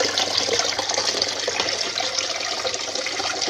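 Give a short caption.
Small homemade fountain made from a plastic bottle, with water pouring steadily from the bottle in three thin streams and splashing into the basin below.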